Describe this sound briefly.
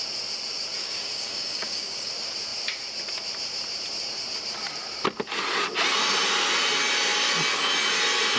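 Vacuum-type cleaning machine running loudly.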